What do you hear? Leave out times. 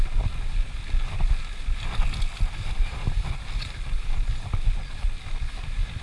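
Mountain bike descending a dirt singletrack: a steady low rush of wind and tyre noise on the riding camera's microphone, broken by frequent short rattles and knocks as the bike goes over bumps.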